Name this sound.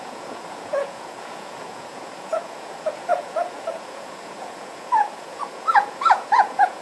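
puppy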